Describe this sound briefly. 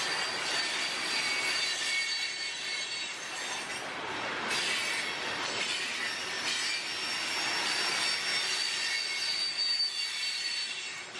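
A train rolling past on steel rails, its wheels squealing with steady high-pitched tones and clicking over the rail joints.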